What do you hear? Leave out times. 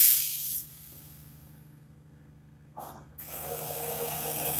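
Pneumatic line-type heat press venting compressed air.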